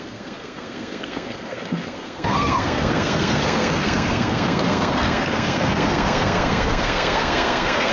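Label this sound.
ocean waves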